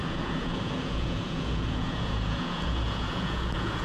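Steady low rumble with a constant hum underneath, even throughout, and one faint tick near the end.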